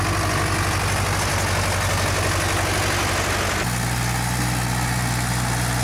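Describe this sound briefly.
Ursus C-360 tractor's diesel engine running steadily in several spliced stretches at different engine speeds, the pitch jumping at each cut, including a stretch under load pulling a plough.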